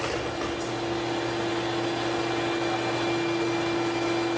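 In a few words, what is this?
thickness planer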